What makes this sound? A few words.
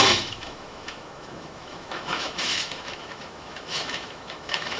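staple gun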